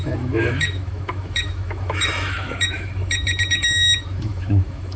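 Visonic PowerMax Express alarm panel keypad beeping once for each key press as a phone number is entered, single short beeps every half-second or so. About three seconds in comes a quick run of beeps as the number is accepted and the panel moves on to the next phone-number entry.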